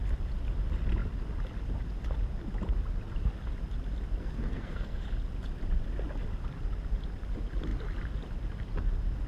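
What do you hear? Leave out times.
Kayak paddle strokes dipping and splashing in the water alongside a kayak, irregular and repeated, over a steady rumble of wind on the microphone.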